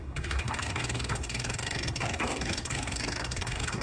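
Hand-cranked auto-brake winch on a boat lift crane being wound in under load, its ratchet clicking rapidly and steadily after a brief pause at the start.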